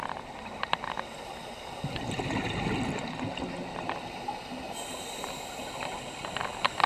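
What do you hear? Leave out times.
Underwater sound of scuba divers breathing through regulators.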